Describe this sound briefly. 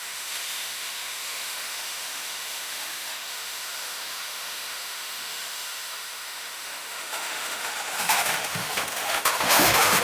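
Lima H0 TGV Duplex model train running on the layout track, a steady rolling hiss of wheels and motor.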